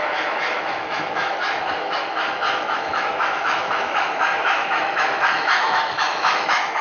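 O-gauge model steam train, locomotive and coal hopper cars, running on three-rail track, with a steady rhythmic beat about four times a second. A steady high tone starts near the end.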